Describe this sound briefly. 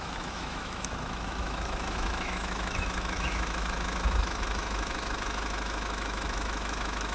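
Tractor engine running steadily at an even pace.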